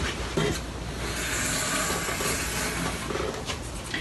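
A hand wiping across the surface of a clay slab: a soft, steady hiss lasting about two seconds, after a light click just over half a second in.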